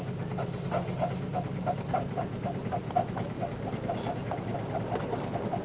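Miniature live-steam locomotive on a ground-level ride-on railway, running as it pulls a train of passenger cars. It makes a quick regular beat, about three a second, over a steady low hum.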